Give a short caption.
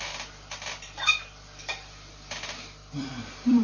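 Eating sounds.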